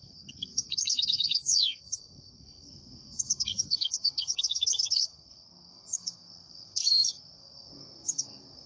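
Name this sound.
goldfinch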